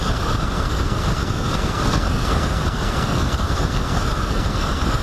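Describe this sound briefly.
Steady wind rushing over the microphone of a vehicle travelling at road speed, with engine and tyre noise underneath, unchanging throughout.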